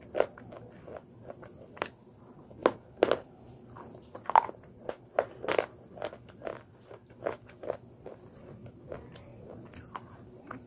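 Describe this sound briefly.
Slate pencil being bitten and chewed.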